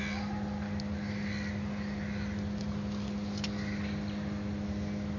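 Crows cawing several times over a steady low hum.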